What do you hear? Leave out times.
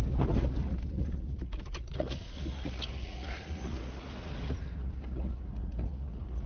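Ford F-350's 6.7-litre Power Stroke V8 turbo-diesel running under load while pushing a snowplow along a rutted, snow-covered road, with a few knocks from the ruts.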